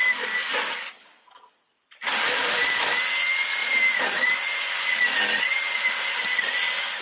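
A power saw cutting through the exhaust pipe under a Toyota Prius to remove its catalytic converter, heard through a doorbell camera's microphone. It runs with a steady high whine that sags now and then under load. It stops for about a second after a second and a half, then starts again and keeps cutting.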